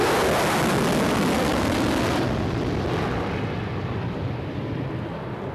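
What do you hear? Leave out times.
Lockheed SR-71 Blackbird's two Pratt & Whitney J58 jet engines passing overhead in a low flyby.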